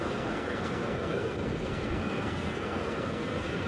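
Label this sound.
steam train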